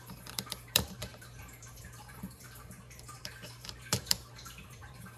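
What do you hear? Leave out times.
A small screwdriver clicking and scraping on the tiny screws of a plastic Zhu Zhu Pet gearbox housing as they are unscrewed, with scattered sharp clicks.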